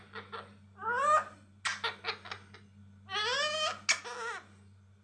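Rose-ringed (Indian ringneck) parakeet mimicking laughter: quick high-pitched 'ha-ha-ha' pulses, about seven a second, broken by a rising call about a second in and a longer call with bending pitch around three to four seconds in.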